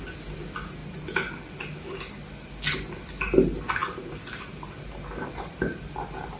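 Close-miked chewing of a soft, sprinkle-topped donut: faint, scattered wet mouth clicks and smacks, with a sharper click about two and a half seconds in and a soft thump just after.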